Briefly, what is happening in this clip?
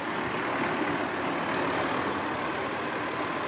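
Fire engine running steadily while it pumps water from a hydrant supply into a hoseline, with a faint steady whine.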